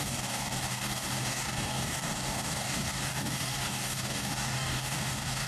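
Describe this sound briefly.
Grillo Climber 9.22 ride-on mower's 22 HP engine running steadily under load while its blades cut tall dry grass.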